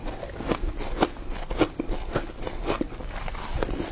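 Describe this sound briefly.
Close-up crunching and chewing of mouthfuls of shaved ice, a dense run of sharp crackling crunches.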